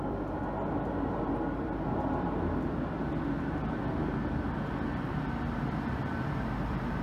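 MTR M-Train electric multiple unit running through the station without stopping: a steady rumble of wheels and running gear coming from the tunnel, with a thin high whine that grows near the end as the train reaches the platform.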